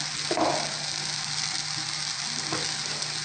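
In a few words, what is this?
frying pan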